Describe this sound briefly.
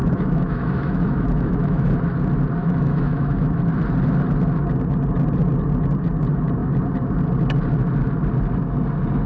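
Steady wind rush and road noise buffeting a bike-mounted camera's microphone as a road bicycle rolls along tarmac at speed.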